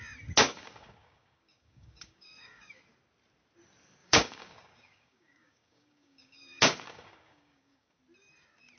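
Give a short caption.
A funeral gun salute: police rifles fired into the air.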